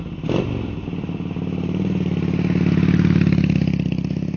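Motorcycle engine running under throttle, growing louder to a peak about three seconds in, then easing off, with a short sharp crack about half a second in.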